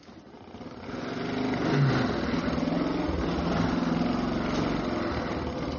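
Suzuki FB step-through motorcycle's small two-stroke engine catching about half a second in, swelling briefly, then running steadily at low speed.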